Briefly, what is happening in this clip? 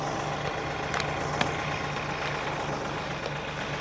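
Compact diesel tractor engine idling steadily.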